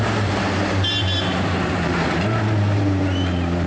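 Ford Focus RS WRC rally car's turbocharged four-cylinder engine running at low road speed as the car drives past, together with a police motorcycle passing just ahead of it. A short high-pitched tone sounds about a second in.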